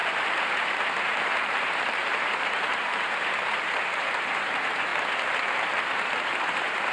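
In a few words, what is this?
applause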